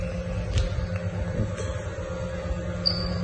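A steady low machine hum, with a few short clicks and knocks and a brief thin high tone near the end.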